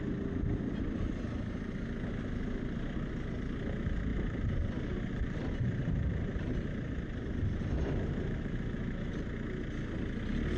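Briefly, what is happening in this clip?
JCB telehandler's diesel engine running, its speed rising and falling as it carries and lifts a grab-load of manure.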